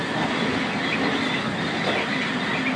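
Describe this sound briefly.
Train running steadily on the rails, heard from inside.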